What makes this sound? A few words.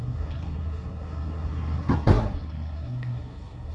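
cat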